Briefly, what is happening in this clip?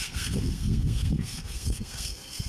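Hand floats rubbing and scraping over fresh cement plaster on a wall, in irregular repeated strokes.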